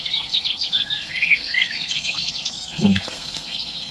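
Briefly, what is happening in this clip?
Many songbirds singing at once: a dense, unbroken chorus of overlapping chirps and trills.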